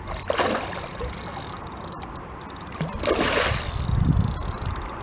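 Water splashing in two noisy bursts, a short one about half a second in and a longer one about three seconds in.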